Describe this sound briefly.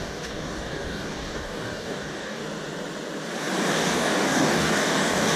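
Rushing water of a small rocky river.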